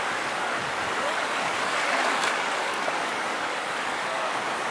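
Weak ocean surf breaking and washing up the shallows: a steady rush of foaming water.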